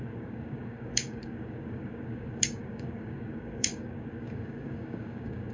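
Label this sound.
piezo igniter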